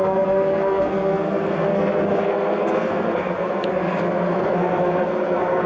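Race car engines running with a steady drone, several pitches held level.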